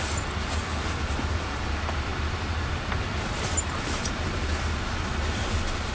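Cabin noise inside a Jaguar I-Pace electric car on the move: a low, steady rumble of tyres and road with no engine note.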